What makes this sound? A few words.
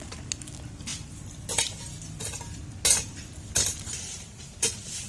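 dry leaves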